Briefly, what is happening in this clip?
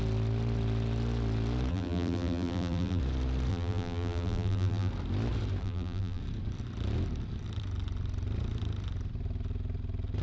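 ATV engine heard from on board the moving quad, revving up and down with the throttle as it is ridden through mud.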